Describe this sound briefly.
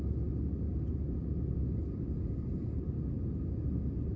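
Jet airliner engines and rushing air, a loud steady low rumble inside the cabin during the climb after takeoff, with a faint steady whine above it.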